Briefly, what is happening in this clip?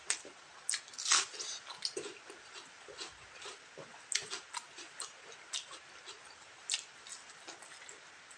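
Mouth sounds of eating chicken and rice by hand: chewing and lip smacks coming as many short, irregular smacks, with fingers working through the rice.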